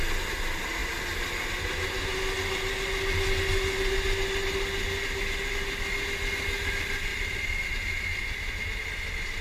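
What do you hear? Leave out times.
Electric go-kart running on a concrete track.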